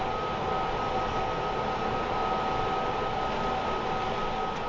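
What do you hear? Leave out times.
Steady machine hum with a few steady whining tones from a Lincoln Electric Cooper welding cobot, its FANUC CRX arm moving through a cold run with no arc struck.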